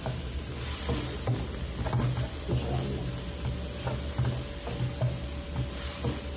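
Chopped vegetables sizzling in a non-stick wok while a wooden spatula stirs them, with irregular scrapes and light taps against the pan over a steady low hum.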